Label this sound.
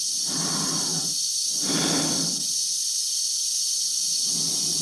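breathing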